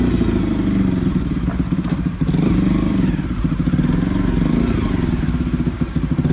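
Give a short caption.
Bajaj Pulsar 200 NS single-cylinder engine running through a drilled exhaust with its plug removed, for a fuller sound.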